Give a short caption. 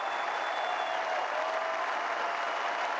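A large convention crowd applauding steadily, with a few held calls from the crowd rising above the clapping.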